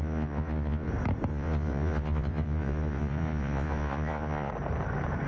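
Aerial fireworks: a dense run of sharp crackling pops from a crackling-star shell over a steady low rumble of bursts. The crackles thin out after about two and a half seconds.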